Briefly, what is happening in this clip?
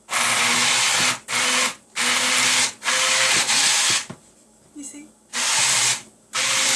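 Electric immersion hand blender pureeing cooked pinto beans in their cooking liquid inside a plastic container.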